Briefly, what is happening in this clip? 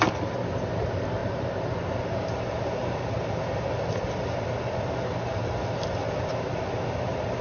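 Steady mechanical hum.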